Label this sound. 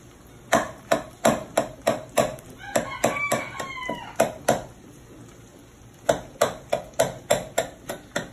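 spoon on pan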